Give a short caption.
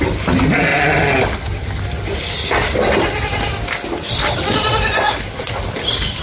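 Osmanabadi goats and kids bleating faintly in a pen.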